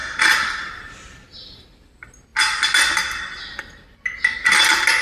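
Metal bolt clinking against a ceiling fan's steel downrod and mounting bracket as it is worked through the rod: three bursts of light metallic clinks that ring briefly, at the start, about two and a half seconds in and about four and a half seconds in.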